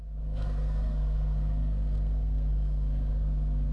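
Citroën Saxo Cup's four-cylinder engine idling steadily, heard from inside the cabin, fading in over the first half second.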